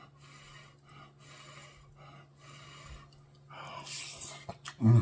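A person eating hot spaghetti: soft breaths over the forkful, then a louder slurp as the noodles go into the mouth about four seconds in, followed by a short hum with the mouth full near the end.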